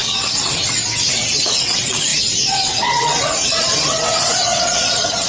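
A chorus of many caged birds chirping and twittering at once, with a few longer whistled notes in the middle.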